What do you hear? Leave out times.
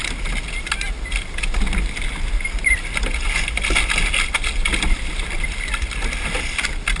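Eight-oared rowing shell under way: water rushing and splashing along the hull, with scattered knocks from the oars and boat, over a low rumble of wind on the microphone.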